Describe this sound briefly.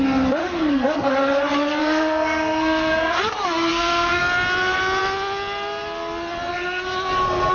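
Motorcycle engine running under load while riding, cutting in abruptly.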